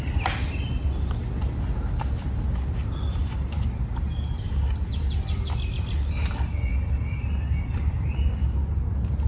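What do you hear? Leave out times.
Knife chopping on a cutting board.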